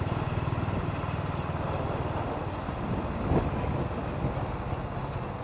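Small motorcycle engine running at low speed as the bike rolls slowly, a steady run of low exhaust pulses that slowly gets quieter.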